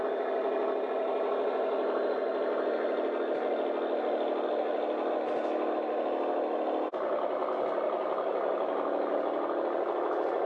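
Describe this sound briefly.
On30 narrow-gauge model train, a Galloping Goose-style motor railcar pulling a boxcar, running along the layout's track with a steady mechanical running noise from its motor and wheels.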